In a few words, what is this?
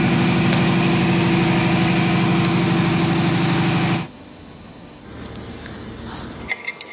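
machine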